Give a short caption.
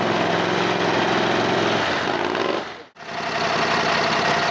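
Small engines of 6x6 amphibious ATVs running steadily as the machines work through swamp mud and river water.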